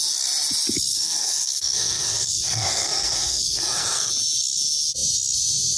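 Steady high insect chorus, with soft breathy hissing sounds coming and going about once a second that stop for the last second or so.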